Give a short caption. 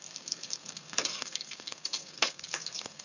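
Cooking oil sizzling and crackling in a wok as freshly added vegetable lumpia deep-fry, with sharp clicks of metal tongs against the wok as the rolls are placed and turned.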